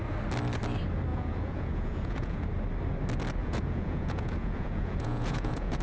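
Loud distorted glitch and static noise: a dense hiss over a deep rumble, broken by many sharp crackles and clicks.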